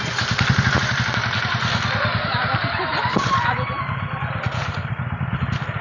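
A small engine running steadily with a fast, even low throb, and a single sharp click a little past halfway.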